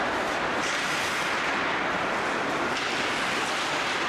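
Loud, dense noise of an ice hockey game in play, with sharp cracking sounds mixed in. It brightens about a second in and shifts again about three seconds in.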